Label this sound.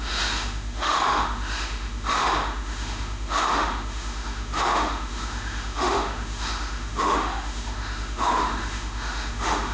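breathing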